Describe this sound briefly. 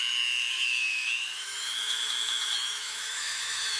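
Dremel rotary tool spinning a small buffing pad against a steel lockpick blade, a high electric whine. Its pitch dips and recovers several times as the pad is pressed on and eased off the blade.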